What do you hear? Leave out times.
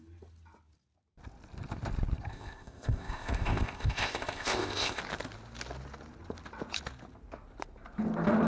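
Dry pruned grapevine canes crackling, snapping and scraping against each other as they are handled and pressed together.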